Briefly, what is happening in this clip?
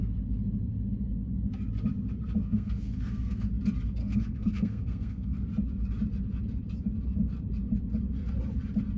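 Passenger train running, heard from inside the carriage: a steady low rumble of wheels on rail, with faint scattered clicks and rattles.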